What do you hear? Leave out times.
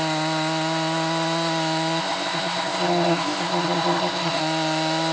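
Stihl MS261C two-stroke chainsaw with a 3/8-pitch chain cutting through a thick log at full throttle, its engine note steady under load.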